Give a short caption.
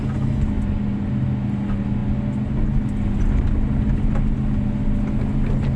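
Kobelco SK250-8 excavator's diesel engine running at a steady pitch, heard from the operator's cab while the arm and bucket dig. A fainter, higher tone rises and falls now and then over the engine.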